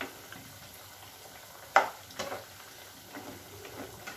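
Chhana-and-milk-powder sweets frying gently in refined oil over a low flame, a faint steady sizzle. A metal slotted spatula clicks against the pan a few times, the loudest click about two seconds in.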